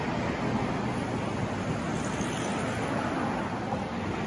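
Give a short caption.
City street traffic noise.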